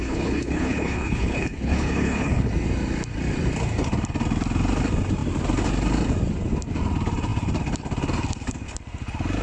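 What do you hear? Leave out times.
Dirt bike engine running steadily at low revs.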